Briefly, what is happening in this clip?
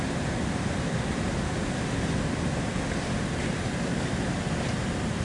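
Steady wind buffeting and the wash of the sea heard from a large ship's deck, with a constant low rumble and no change in level.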